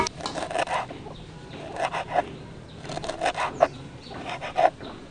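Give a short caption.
Potato fries sizzling in hot oil in a wide metal pan, with a metal slotted spoon stirring and lifting them.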